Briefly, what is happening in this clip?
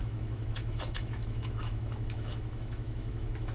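Close-miked eating: chewing, with scattered short clicks of chopsticks and spoons against bowls, as people eat Chinese black-bean noodles. A steady low hum runs underneath.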